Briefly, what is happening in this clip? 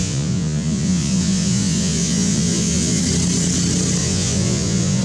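A steady engine drone, low and loud.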